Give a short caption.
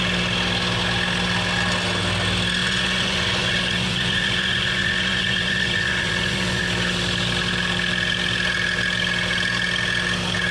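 Excalibur scroll saw running and cutting wood, with its dust extraction running alongside: a steady mechanical hum with a thin high whine over it.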